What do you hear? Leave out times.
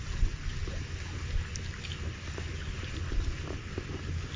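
Wind rumbling on the microphone out on the water, with small scattered clicks and knocks.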